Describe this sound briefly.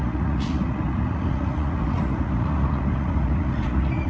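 Steady, muffled low rumble of airport apron noise (aircraft and ground vehicles) heard through terminal window glass, with a few faint clicks.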